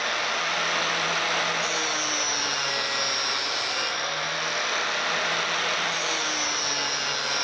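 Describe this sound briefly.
Electric angle grinder with a 60-grit flap disc grinding the edge of a steel lawnmower blade held in a sharpening jig.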